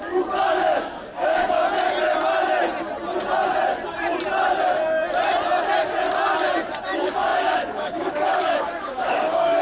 Athens. Protesters in front of the parliament - 05.05.2010